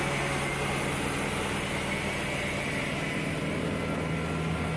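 Mercruiser 5.7L V8 marine engine running steadily at a fast idle, about 1100 RPM in neutral.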